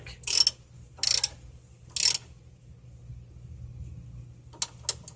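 Ratchet handle on a water heater element wrench clicking in short runs, about a second apart, as the screw-in heating element is worked tight, over a steady low hum.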